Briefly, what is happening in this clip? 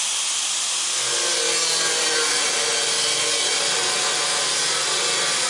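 Angle grinder with a cut-off wheel cutting through the hardened steel of an old sawmill blade: a steady, high-pitched grinding screech over the motor's whine, easing off briefly a few times as the wheel is lifted or repositioned.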